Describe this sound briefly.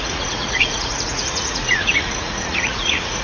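Pond-side natural ambience: a steady high-pitched insect chirring with a fast even pulse, with scattered short bird chirps and two brief rapid trills. The egret itself is silent.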